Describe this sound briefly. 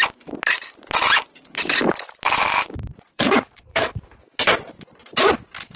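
Impact wrench hammering in about a dozen short bursts.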